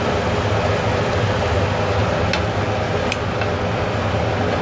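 Fish simmering in broth in a small aluminium pan over a gas burner: a steady hiss of bubbling and flame, with a few light clicks of chopsticks against the pan around the middle.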